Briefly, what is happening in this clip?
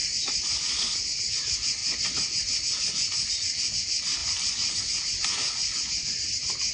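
A steady, high-pitched chorus of insects chirring without a break, with scattered light rustles and snaps of leaves and bean pods being handled and picked.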